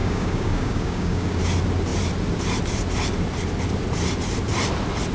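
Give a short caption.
Paintbrush scratching and brushing across textured watercolour paper in quick, short strokes, faint, over a low steady room hum.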